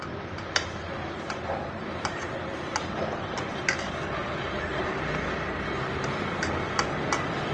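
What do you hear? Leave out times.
Battered tempe slices deep-frying in hot oil in a small frying pan.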